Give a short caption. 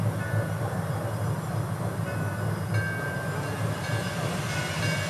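Water-fountain jets splashing into a pool: a steady, loud rush of water with a strong low rumble underneath.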